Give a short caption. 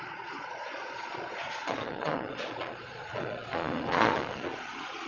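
Mitsubishi light diesel trucks driving off a ferry down its steel loading ramp, engines running steadily.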